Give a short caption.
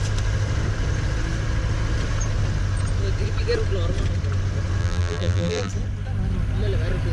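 Tata Sumo's engine and road noise heard from inside the cabin on a rough dirt mountain road: a steady low drone.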